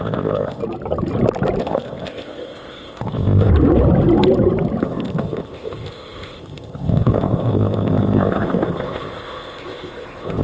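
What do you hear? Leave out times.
Scuba diver breathing underwater through a regulator.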